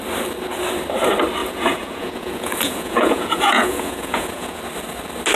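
Hands handling books and a pair of scissors on a tabletop: soft rustles and taps, a sharp click about two and a half seconds in, a short run of rustling, then a louder knock near the end.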